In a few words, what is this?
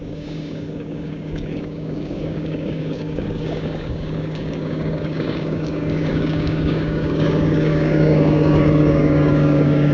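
motorboat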